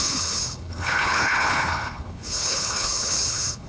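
A woman's slow, deep breathing during a yoga bridge pose: paced breaths of about a second each, with short pauses between them.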